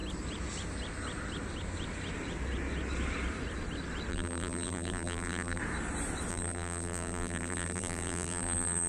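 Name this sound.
chirping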